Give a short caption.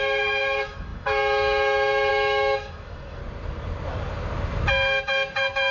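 Tractor horns blowing a steady chord of several notes: two long blasts.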